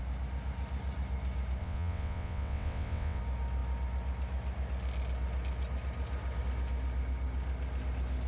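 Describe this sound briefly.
EMD GP30 diesel locomotive approaching.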